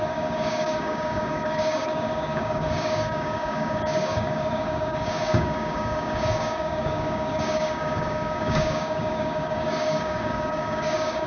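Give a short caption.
PLUV6040 UV flatbed printer printing a nozzle test.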